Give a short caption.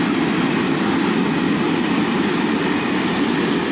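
A train passing close by.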